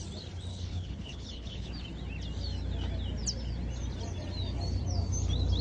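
Caged songbird singing a rapid run of high chirps and slurred whistled notes, with one louder sharp note about three and a half seconds in. A low rumble runs underneath.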